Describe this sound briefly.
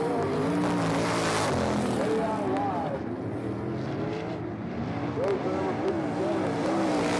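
Wingless dirt-track sprint cars racing, engines rising and falling in pitch with the throttle as they slide through the turns.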